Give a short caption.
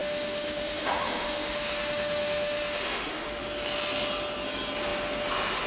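MAG (gas metal arc) welding arc crackling and hissing steadily on a steel tube-to-flange joint.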